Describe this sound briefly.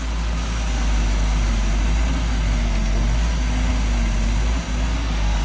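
Wheeled excavator's diesel engine running steadily under work.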